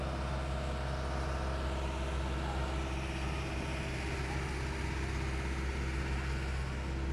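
Large police water-cannon truck's diesel engine running steadily close by, a constant low rumble with a steady hum above it.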